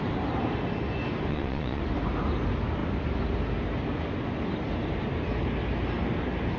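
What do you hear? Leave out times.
Steady hum of distant city traffic, a low even rumble heard from high above the streets.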